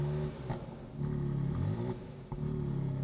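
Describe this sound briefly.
BMW X4 M Competition's twin-turbo inline-six running at a standstill and being revved through its flapped exhaust.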